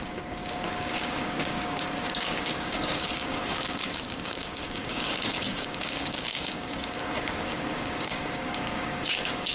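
Clear plastic parts bag crinkling and rustling as it is handled and a taped strip of axial diodes is pulled out of it, with a few sharper crackles near the end.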